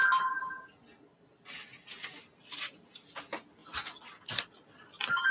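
Two short chime-like tones about five seconds apart, each starting sharply and dying away within a second. Between them are light taps, clicks and handling noise from the recording phone being handled.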